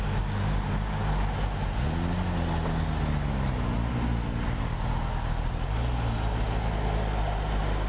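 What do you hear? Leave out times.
Suzuki GSX-S1000GT motorcycle's inline-four engine running while under way, under a steady rush of wind and road noise.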